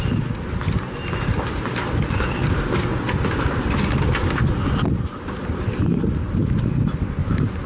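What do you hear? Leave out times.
Footsteps on a paved walkway with handheld-camera rumble and rustle as someone walks, the thuds coming unevenly.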